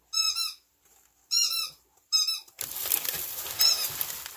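Dogs playing: a run of four short, high-pitched squeaks in about four seconds, with a rustling, scuffling noise through the second half.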